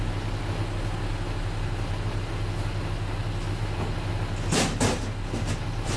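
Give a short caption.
Motor vehicle engine running steadily.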